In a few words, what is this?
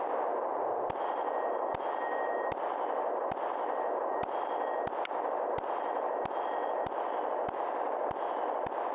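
pistol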